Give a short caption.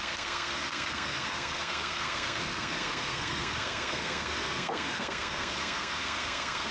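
Steady rush of falling water from a pool waterfall.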